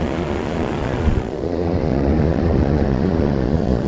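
Fast, churning white water rushing steadily through a concrete weir channel, a swollen current after rain.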